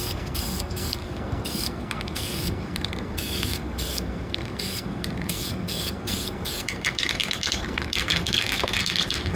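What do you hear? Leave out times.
Aerosol spray-paint can hissing in many short bursts as a guitar body is coated.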